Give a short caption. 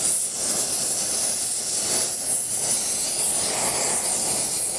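Gas torch flame hissing steadily as it heats a steel flywheel ring gear, expanding the ring so it will slide onto the flywheel.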